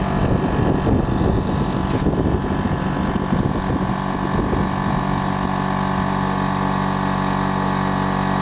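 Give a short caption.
A small machine running with a steady hum made of several held tones.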